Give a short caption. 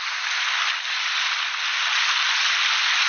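Rushing hiss of water and wind from a small center-console boat under way.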